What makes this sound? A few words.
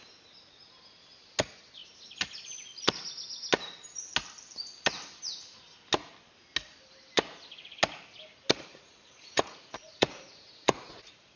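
saw and hatchet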